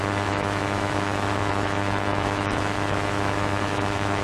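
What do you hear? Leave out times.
Steady hiss of broadcast static over a low buzzing hum: a dead, lost signal.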